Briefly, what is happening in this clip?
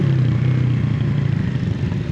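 Honda CG 125's single-cylinder four-stroke engine running at low revs as the bike rolls slowly.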